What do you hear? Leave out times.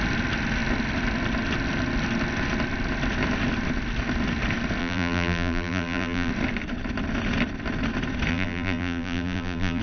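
1965 Lincoln Continental's V8 running steadily under load on a drag-strip run, heard from outside on the car's trunk with heavy wind and road noise over it.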